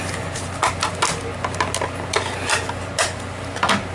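Irregular sharp clicks and taps of hard plastic, about ten over three seconds: a clear acrylic mount block and photopolymer stamps being handled and set down on the work surface.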